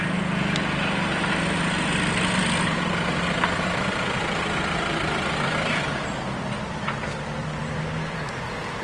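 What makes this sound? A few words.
engine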